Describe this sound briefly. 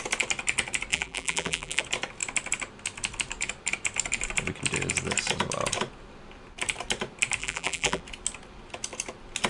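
Rapid typing on a computer keyboard, keystrokes coming in quick runs with short pauses between them.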